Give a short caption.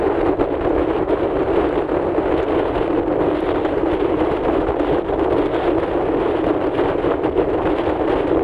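Steady rushing wind and road noise from a moving vehicle, with wind buffeting the microphone.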